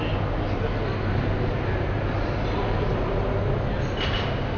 cologne, mediapark, cinedom, foyer - cinedom, move up
move from ground level to 3rd floor by elevators and escalators.
(binaural, use headphones!)
10 October 2010, 18:00